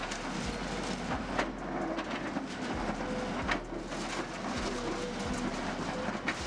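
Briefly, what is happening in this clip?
Hydraulic excavator demolishing a masonry building: its diesel engine runs under load while the bucket breaks and crushes concrete walls, with repeated cracks and knocks of falling rubble.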